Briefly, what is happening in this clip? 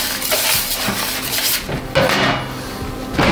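Hands shaping sourdough dough on a stainless steel bench.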